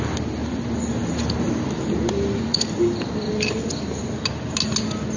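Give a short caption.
A handful of light metallic clicks and taps from hand tools being handled, at irregular intervals and some in quick pairs, over a low steady hum.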